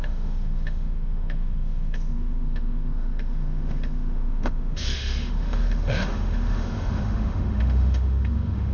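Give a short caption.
Refuse truck engine running steadily as the truck drives and pulls up.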